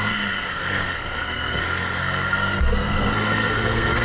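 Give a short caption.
Mondial Drift 125 motorcycle engine pulling away and accelerating, its pitch climbing in several steps.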